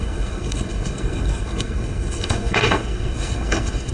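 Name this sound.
miniature furniture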